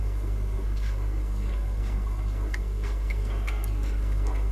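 Small irregular clicks and ticks of a toy dog's plastic mechanism and spring being handled and pried at by hand, over a steady low hum.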